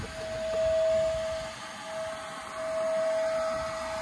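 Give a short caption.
Rusty steel truck frame being scraped down by hand in quick, even strokes to prepare it for paint.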